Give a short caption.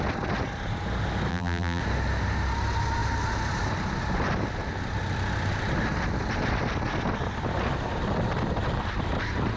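Onboard sound of a Sodi rental kart's engine running at racing speed, its pitch rising and falling with each straight and corner, under heavy wind noise on the microphone and the rattle of the chassis over the track. Nearby karts' engines are mixed in, with a couple of sharp knocks late on.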